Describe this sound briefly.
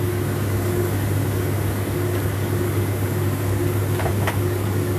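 Snow peas, carrots and bell pepper cooking in a little liquid in a pan, with a few faint pops and clicks.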